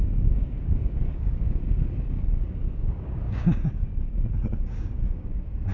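Wind buffeting the microphone over the low rumble of a motorcycle riding along at road speed, with a few brief louder gusts or knocks in the second half.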